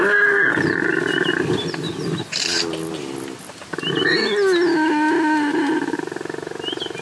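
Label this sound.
leopard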